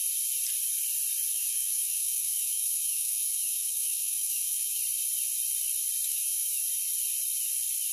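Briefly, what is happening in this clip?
Steady high-pitched chorus of night insects.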